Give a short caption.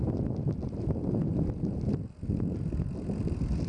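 Wind rushing over the microphone of a camera riding on a moving bicycle, with tyre noise on rough asphalt.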